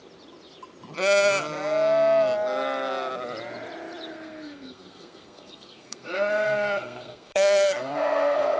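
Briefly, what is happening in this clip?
A flock of sheep bleating.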